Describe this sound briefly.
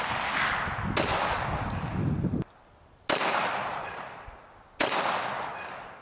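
Gunfire from an AR-15-style rifle and a semi-automatic pistol.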